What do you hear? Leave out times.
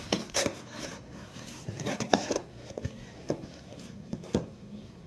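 Cardboard shipping box and plastic bubble wrap rustling and crinkling as they are handled and unwrapped by hand, in irregular bursts with scattered sharp crackles.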